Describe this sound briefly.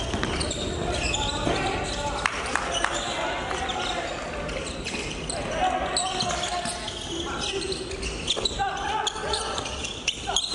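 Basketball practice game in a large gymnasium: players' voices calling out, mixed with a basketball bouncing on the wooden court and short sharp knocks, all echoing through the hall.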